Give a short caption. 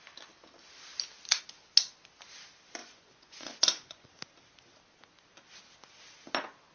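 Plastic Beyblade spinning tops being taken apart by hand: scattered sharp clicks and clacks as the layers are twisted apart and the parts are set down on a wooden floor.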